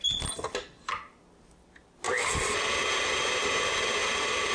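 A few sharp clicks and clanks, then about two seconds in a KitchenAid Heavy Duty stand mixer switches on at high speed and runs steadily, its paddle beating butter, peanut butter and sugar together.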